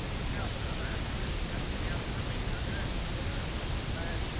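Steady cassette tape hiss from the blank stretch of tape after the recorded program, with a few faint wavering tones barely showing through.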